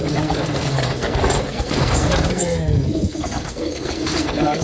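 Domestic racing pigeons cooing in a loft, with scattered sharp clicks and one loud thump near the end.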